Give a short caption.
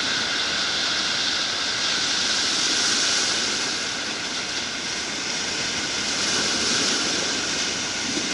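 Surf washing onto a cobble beach.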